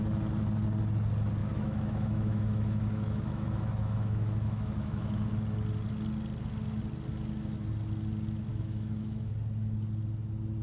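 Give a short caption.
Riding lawn mower engine running steadily while mowing.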